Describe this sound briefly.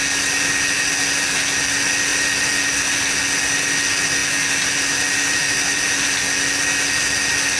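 LEGO Power Functions electric motor and plastic gear train whirring steadily as the small Technic vehicle drives.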